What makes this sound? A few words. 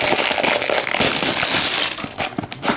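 plastic wrap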